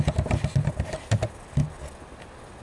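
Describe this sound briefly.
Computer mouse clicks and keyboard key presses.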